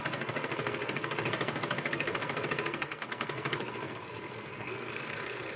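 Janome AirThread 2000D serger stitching a three-thread overcast seam at a fast, even rhythm while its knife trims the fabric edge. It eases off slightly about two-thirds of the way through.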